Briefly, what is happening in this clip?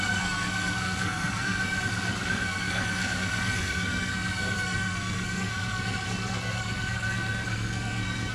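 Car engines running.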